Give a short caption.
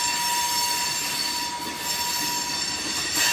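Covered hopper cars of a freight train rolling past with a steady rumble of wheels on rail, and wheel squeal.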